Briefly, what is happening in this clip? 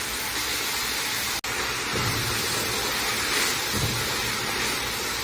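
Sliced onions sizzling in hot oil in a kazan as they are stirred.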